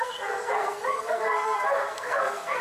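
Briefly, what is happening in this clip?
A pack of boar hounds baying in chorus, many overlapping voices, the sign of dogs on a wild boar's trail.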